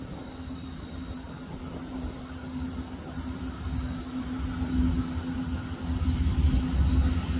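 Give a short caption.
Norfolk Southern freight train approaching.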